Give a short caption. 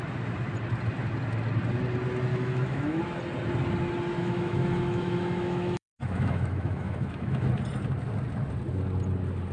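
Toyota Vios engine and road noise heard inside the cabin at highway speed: a steady hum at constant pitch.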